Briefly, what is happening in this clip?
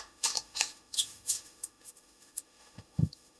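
Tarot cards being shuffled by hand.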